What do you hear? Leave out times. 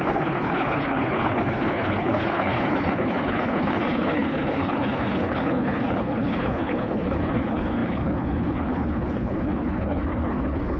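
Airbus A330's twin jet engines at takeoff thrust as the airliner rolls, lifts off and climbs away. Several whining tones fall slowly in pitch as it passes.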